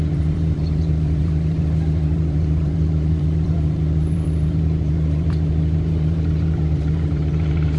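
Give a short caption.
Marine diesel engines running at a steady speed, a deep, even drone that does not change.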